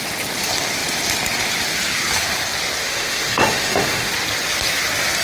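Dried whitebait sheets and garlic scapes sizzling in a frying pan with soy-sugar sauce while being stirred and tossed with silicone spatulas, with a few sharp clicks of the spatulas against the pan from about three and a half seconds in.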